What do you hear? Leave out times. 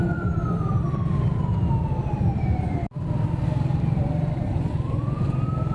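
Keeway K-Light 202 motorcycle engine running steadily at slow speed.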